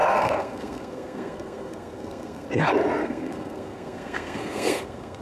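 A man breathing hard: a heavy breath out trailing off at the start, a short breathy vocal sound about two and a half seconds in, and a sniff near the end.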